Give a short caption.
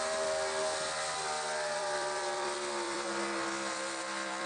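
A modified pulling pickup's engine at full power as the truck drags a weight-transfer sled.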